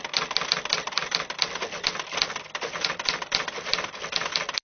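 Typewriter key strikes, a rapid irregular clatter of about four to five clicks a second, typing out a title. They cut off suddenly shortly before the end.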